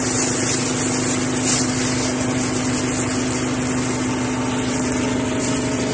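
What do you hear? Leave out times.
A steady machine hum, holding the same tone throughout.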